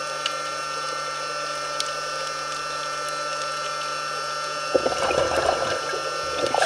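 Underwater: a scuba diver's exhaled breath bubbling out of the regulator, a gurgling burst starting about four and a half seconds in, over a steady hum.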